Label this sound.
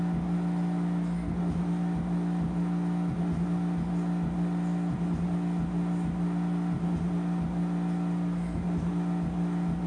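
speaker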